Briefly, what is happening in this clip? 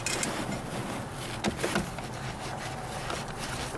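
Hands handling a car's plastic heater blower and its housing under the dashboard: scattered light clicks.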